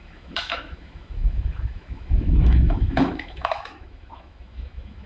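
Manual lever-operated ID-card die punch working: a sharp click, then a heavy low crunch about two seconds in as the lever is pulled down and the die cuts a card out of a laminated PVC sheet, followed by a few metal clacks.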